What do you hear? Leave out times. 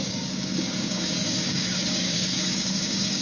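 John Deere 6215R tractor's six-cylinder diesel engine running at a steady pitch under working load, slowly getting quieter as it moves away, with a steady high hiss over it.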